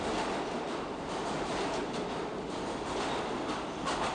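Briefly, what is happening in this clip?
R160 subway train pulling out of the station, its cars passing close with a loud continuous rumble and steel wheels clacking over rail joints.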